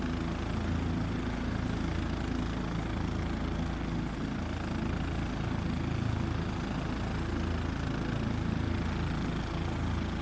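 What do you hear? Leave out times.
Light turbine helicopter running on the ground before take-off, its main rotor turning at speed: a loud, steady rotor and engine noise with a low pulsing beat.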